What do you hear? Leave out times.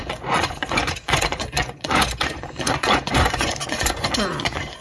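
Rapid, irregular light clicks and rattles of a toy train dump car's metal bin and frame being handled and moved.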